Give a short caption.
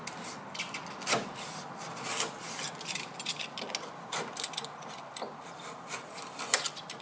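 Hook-bladed utility knife scraping and gouging along a crack in a wooden panel, cleaning out the split for filling: irregular rasping strokes with scattered sharp clicks, two of them louder than the rest.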